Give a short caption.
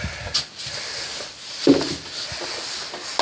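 Scattered knocks, clicks and low bumps of things being handled and moved about.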